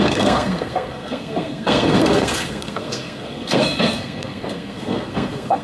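The Rokumon sightseeing train, a converted 115-series electric multiple unit, rolling through a station yard, heard from inside the carriage: a steady rumble with wheels clattering over rail joints and points, in three louder bursts, about a second apart then more, the sharpest near four seconds in.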